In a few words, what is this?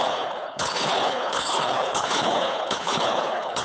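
pistol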